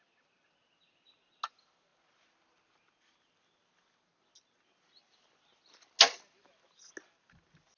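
A compound bow is shot: one sharp crack from the string's release about five and a half seconds in, followed about a second later by a fainter knock. A single smaller click comes earlier, while the bow is held at full draw.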